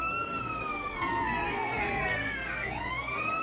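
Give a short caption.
Bosnian police car siren sounding a wail.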